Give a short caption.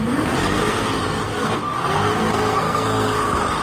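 Car doing a burnout.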